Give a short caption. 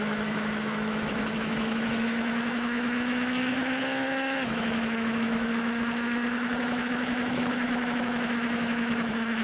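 Sport motorcycle engine heard from on board at track speed, its pitch rising and falling with the throttle through the corners.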